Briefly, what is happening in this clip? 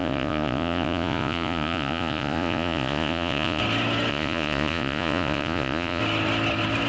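Yamaha Raptor 350 ATV's single-cylinder four-stroke engine running under way.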